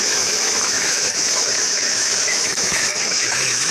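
Steady high-pitched drone of insects in the grass, with a few faint clicks and rustles over it.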